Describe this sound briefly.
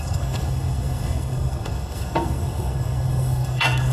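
Metal clanks and knocks from a post hole digger's gearbox and boom being handled and fitted into place.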